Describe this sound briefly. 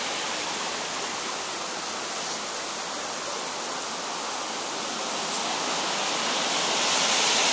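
Glen Creek's water rushing through a narrow rock slot in the gorge.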